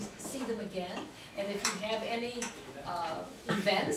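Tableware clinking a few times, sharp little clicks over talking in the hall.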